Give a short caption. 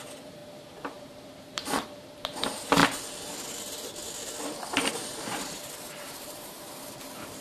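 Micro hobby servo motors whirring as a servo tester drives them.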